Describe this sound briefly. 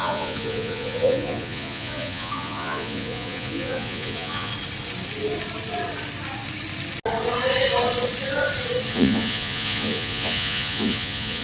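Noodles and vegetables sizzling in a hot pan as a spatula stirs and turns them, with light scrapes and knocks of the spatula against the pan.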